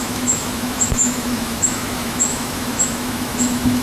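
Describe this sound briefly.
Small birds calling faintly.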